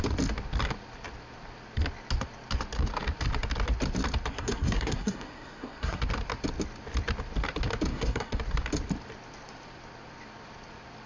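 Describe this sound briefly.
Typing on a computer keyboard.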